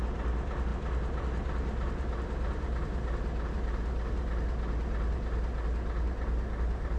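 ALCO DL531 48 class diesel locomotives running, a steady low engine drone with no change in pace.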